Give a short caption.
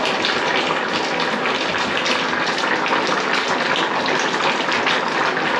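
Pot of stew on an electric hob bubbling at a simmer: a steady hiss with many small pops and crackles.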